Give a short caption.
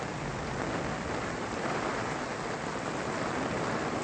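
Heavy rain pouring down steadily in a dense, even hiss, with a low rumble swelling under it now and then.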